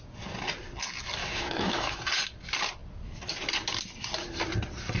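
Paper and the release backing of double-sided tape being handled and peeled, a run of crackling rustles and small clicks, with a sharper click near the end.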